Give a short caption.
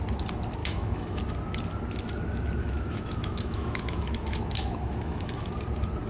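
Scattered plastic clicks and creaks from a Transformers Masterpiece MP-26 Road Rage figure's leg parts as they are worked by hand, the legs sticking and not yet separating. A faint tone slowly rises and falls in the background.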